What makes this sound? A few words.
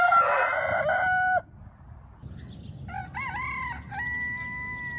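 rooster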